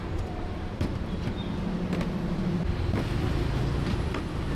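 Three sharp metallic knocks, about a second in, near three seconds and a fainter one just after four, as a metal spike is slapped by hand through the lids of tin milk cans to punch pouring holes. A steady street traffic hum runs underneath.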